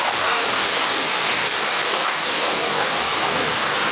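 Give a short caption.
Steady rush of splashing, churning seawater as a fishing net full of fish is hauled in alongside a fishing boat.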